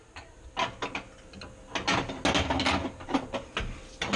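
Irregular metallic clicks and knocks as the stainless steel cooktop panel and burner parts of a gas stove are handled and seated in place, busiest in the second half.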